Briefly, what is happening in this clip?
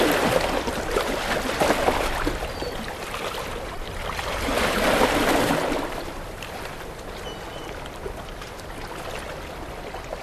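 Ocean waves washing onto the shore.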